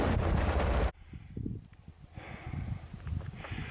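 Wind buffeting the microphone with a loud, steady low rumble, cut off abruptly about a second in. Quieter wind noise follows, with faint, irregular low thuds.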